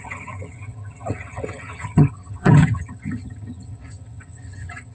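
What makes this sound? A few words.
pouring liquid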